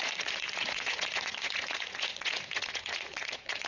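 Audience applauding, many hands clapping at once, dying down near the end.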